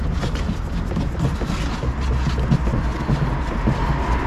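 Light, irregular clicks and knocks of a screw being fitted and plastic parts being handled on the cover of a car's heater box, over a steady low hum.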